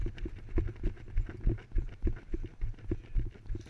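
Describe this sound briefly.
Body-mounted camera jolting with the wearer's footsteps on a gravel path.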